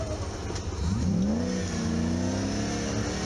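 Off-road 4x4's engine revving up sharply about half a second in and held at high revs under load as it climbs a steep dirt bank.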